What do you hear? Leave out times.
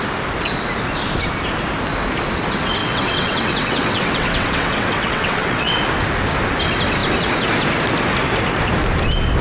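Outdoor nature ambience: a steady rushing wash like running water.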